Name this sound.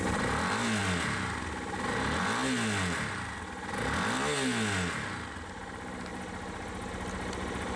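motorcycle engine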